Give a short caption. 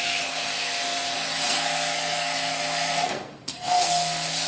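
Handheld steam cleaner spraying: a loud hiss of the jet over the steady buzz of its pump, started and stopped by the trigger.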